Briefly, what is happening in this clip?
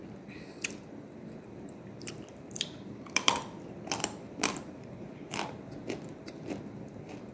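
Crunchy nzu (edible clay) being bitten and chewed close to the microphone.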